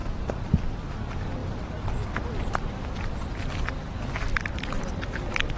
Tokio, Chiyoda district, Imperial Palace East Garden - japanese excursion
passing by a group of Japanese tourists visiting the gardens, heavy rain.